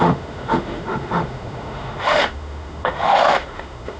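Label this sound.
hand saw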